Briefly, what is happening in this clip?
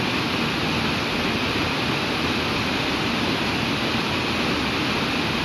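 Whitewater of a rocky river waterfall rushing steadily, a constant heavy wash of water.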